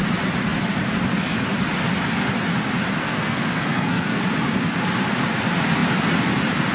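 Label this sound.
noise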